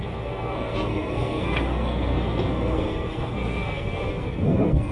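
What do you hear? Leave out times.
Diesel engines of heavy earthmoving machines, a Sumitomo 490 excavator and a Caterpillar crawler loader, running steadily while digging.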